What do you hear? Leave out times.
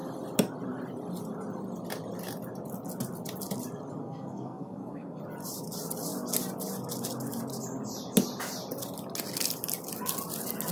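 Silicone pastry brush dabbing egg white onto a dried fish fillet on a seaweed sheet, making many small wet, sticky clicks.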